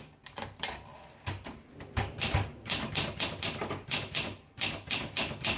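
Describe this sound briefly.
Olympia manual portable typewriter being typed on: fast runs of sharp clacking keystrokes broken by a few short pauses.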